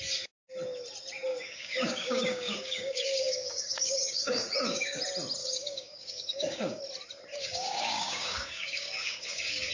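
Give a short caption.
Many birds chirping and calling together at once, a dense mix of high twitters over a lower, wavering call.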